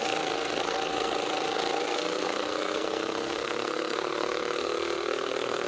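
Go-kart engine running under the driver, heard from a helmet-mounted camera: its pitch dips slightly early on, then rises steadily as the kart accelerates down the straight.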